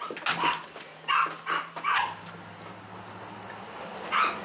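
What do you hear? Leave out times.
Cavalier King Charles Spaniel puppy yapping in a string of short, high-pitched barks.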